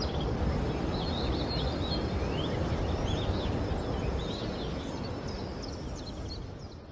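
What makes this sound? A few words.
bird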